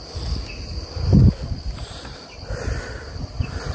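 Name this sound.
wind noise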